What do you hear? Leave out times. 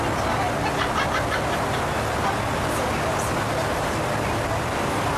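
Steady low rumble of a canal cruiser's engine running under way, with wind on the microphone.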